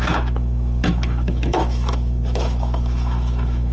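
A plastic burnishing tool rubbing along the fold of a cardstock card base, heard as a few short strokes, the strongest just under two seconds in, over a steady low hum.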